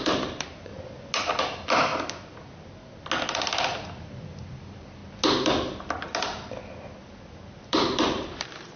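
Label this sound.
hand tools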